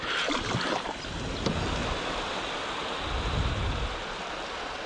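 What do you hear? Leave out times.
Canoe on open water: water noise and wind buffeting the microphone.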